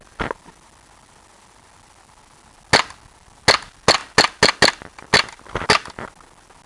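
Gas-powered airsoft Beretta M9 pistol firing about nine shots in quick succession, starting about three seconds in.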